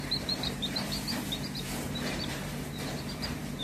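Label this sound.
chick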